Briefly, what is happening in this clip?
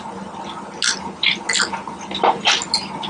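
A person chewing a mouthful of food, with irregular smacking clicks of the lips and mouth.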